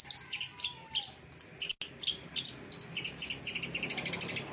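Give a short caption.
Long-tailed shrike (cendet) singing a fast, unbroken chatter of sharp high notes.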